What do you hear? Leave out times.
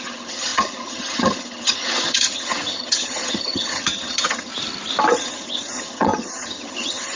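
Wood being chopped with a hand-held blade on a chopping block.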